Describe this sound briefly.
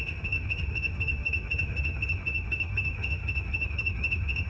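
Crickets or other insects trilling in one steady, rapidly pulsing high note, over a continuous low rumble.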